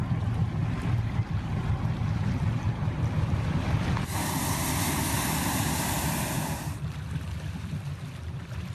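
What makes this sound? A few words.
balloon burner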